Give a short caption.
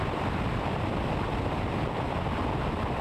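Steady, loud wind rush over the microphone of a camera mounted on a 1985 Porsche 911 driving at speed on a race track, with road and car noise blended underneath.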